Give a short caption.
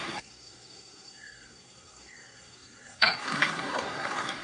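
Hand-cranked cast-iron coffee grinder grinding roasted coffee beans, crunching and rattling as the crank turns, in long stretches. Between them are quieter pauses with a few scattered clicks.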